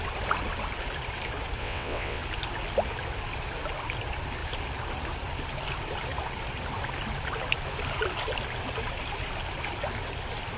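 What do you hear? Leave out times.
Shallow river running steadily over gravel.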